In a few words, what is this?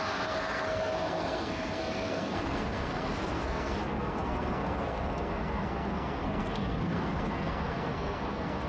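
jet airliner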